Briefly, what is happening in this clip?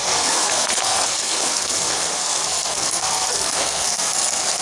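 Breaded catfish chunks deep-frying in hot grease in a cast-iron skillet.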